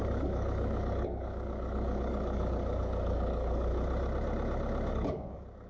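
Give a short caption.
Caterpillar D4C bulldozer's diesel engine running steadily.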